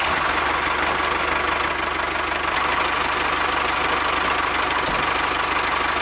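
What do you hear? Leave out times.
Engine-like running of a miniature DIY tractor as it pulls a small harrow through sand.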